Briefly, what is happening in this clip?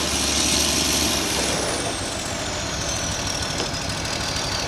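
Truck engine idling steadily.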